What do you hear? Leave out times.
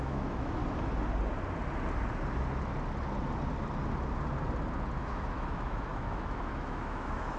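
Steady road noise of a car being driven: engine and tyre noise with a faint engine note that shifts in pitch.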